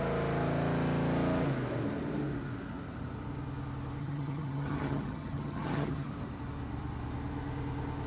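Twin-turbo 408 cubic-inch LS V8 running at a steady idle of about 1,180 rpm. It is louder and fuller for the first couple of seconds, then settles to a steadier idle, with two short bursts of noise about a second apart near the middle.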